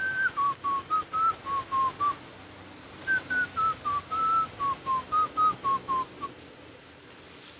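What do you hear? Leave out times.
A tune whistled in phrases of short notes that mostly step downward, with brief pauses between phrases.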